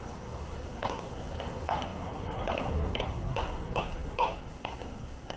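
Irregular sharp clinks, about one every half second, of a spoon knocking against the rim of a bowl as diced ham, cheese and tomato filling is tipped out onto pie batter.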